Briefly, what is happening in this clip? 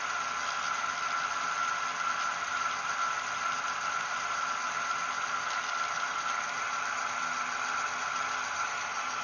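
Steady diesel locomotive engine sound played by a Digitrax SDXH167D sound decoder through a small sugar-cube speaker in an HO scale SD9 model, thin and tinny with a strong steady tone.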